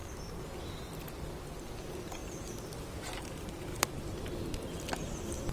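Handling of a raw salmon fillet and split-wood skewers on a log, with a few sharp clicks, the strongest about four seconds in, over low wind rumble and faint high bird chirps.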